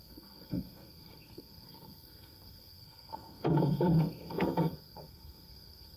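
Steady high insect trilling, like crickets, with a short cluster of knocking and rattling about three and a half seconds in.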